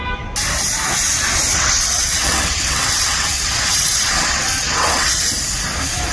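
Compressed-air paint spray gun spraying black paint, a steady hiss that starts about half a second in, breaks off briefly near the end and then resumes.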